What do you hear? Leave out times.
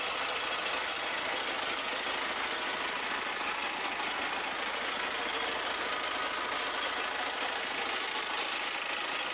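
GAZ-3309 garbage truck's four-cylinder MMZ D-245 diesel engine idling steadily, with diesel clatter.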